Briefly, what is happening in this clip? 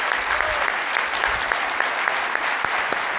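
A large audience applauding steadily.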